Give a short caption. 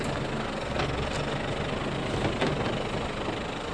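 A 4WD vehicle's engine running as it drives slowly down a steep dirt track, its note rising and falling.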